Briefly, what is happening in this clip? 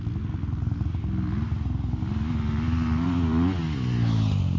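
Motocross motorcycle engines revving hard and easing off, the pitch rising and falling repeatedly as the bikes accelerate, shift and pass by.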